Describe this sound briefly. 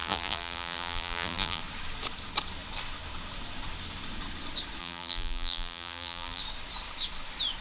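Small hand hoe digging into dry, lumpy soil, with scattered sharp clicks and crumbling clods over a steady low rumble.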